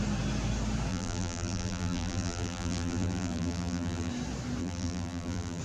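Steady motor-vehicle noise with an even low hum; the deep rumble under it drops away about halfway through.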